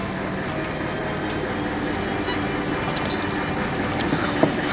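Steady running noise of a longline fishing boat's engine and line hauler as the longline is hauled aboard, with a few light clicks in the second half.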